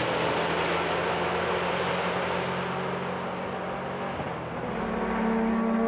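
A sports-prototype race car's engine fading into the distance after passing at speed. About four and a half seconds in, another prototype's engine comes in at steady revs and grows louder as it approaches.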